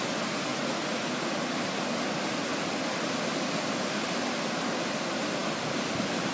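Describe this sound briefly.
Waterfall in high flow: a steady, unbroken rush of falling white water.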